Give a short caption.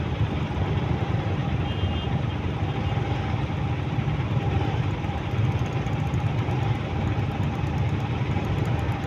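Motorcycle and car engines idling in a stopped traffic queue, a steady mechanical hum.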